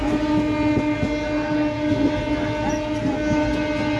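Train locomotive horn held in one long, steady blast over the running noise of the train, with scattered clicks underneath.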